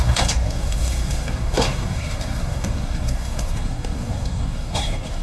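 A few short scrapes of a small hand tool digging into soil: two close together at the start, another about two seconds in and one near the end, over a steady low rumble.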